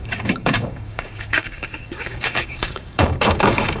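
A string of small clicks and knocks from hard items being handled and stowed in a school bus's overhead compartment, with a cluster of heavier knocks from about three seconds in.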